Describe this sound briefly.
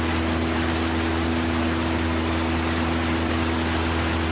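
Cessna 172's piston engine and propeller in flight, a loud steady drone that does not change in pitch.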